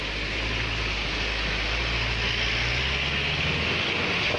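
Pickup truck engine running under load as it drives through deep mud: a low, steady drone under a constant hiss.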